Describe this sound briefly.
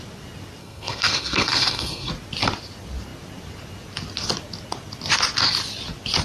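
Glossy pages of an album photobook turned by hand.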